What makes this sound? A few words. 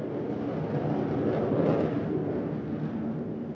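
engine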